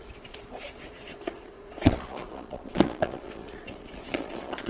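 Hands handling a cardboard product box: scattered light taps, rubs and clicks against the box, a few sharper ones in the second half, over a faint steady hum.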